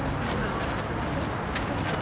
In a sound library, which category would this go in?
Soundscapes > Urban